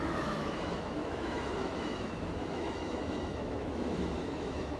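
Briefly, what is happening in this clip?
Diesel-hauled passenger trains passing close by at speed: engine noise with the rattle and clatter of wheels on the rails, in two loud passes.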